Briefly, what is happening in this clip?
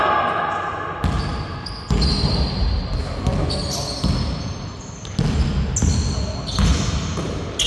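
Basketball bouncing repeatedly on a hardwood gym floor during a game, with players' shouts and calls. It all echoes around a large sports hall.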